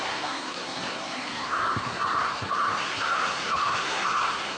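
A crow cawing in a run of six caws, about two a second, starting a little under two seconds in.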